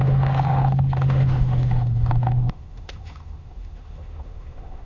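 A steady low hum with splashy noise over it cuts off abruptly about two and a half seconds in. After that come quieter water sounds of a kayak paddle dipping and dripping.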